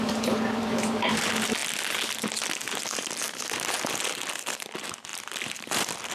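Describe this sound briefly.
A crinkly foil chip bag rustling and crackling as it is handled and opened, with light clicks and knocks of food being handled on a plate.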